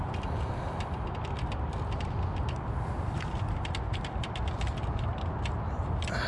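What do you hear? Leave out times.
Light stand being handled and adjusted: many small clicks and ticks from its fittings over a steady low rumble of wind on the microphone.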